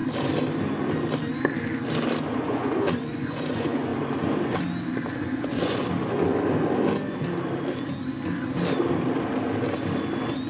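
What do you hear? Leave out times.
Hand-held immersion blender puréeing a thick tomato-and-butter curry sauce in a metal pot. It is pulsed on and off repeatedly, its motor whine rising and levelling off each time it starts.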